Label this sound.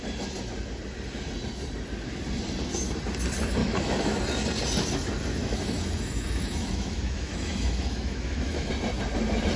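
train horn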